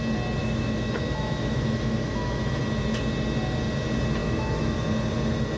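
A steady low hum fills the background, with a few faint, brief higher tones over it.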